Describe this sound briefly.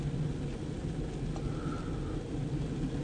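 Steady low rumble and hum heard from inside a car in the rain, with a few faint ticks.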